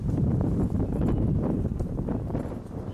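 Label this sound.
footsteps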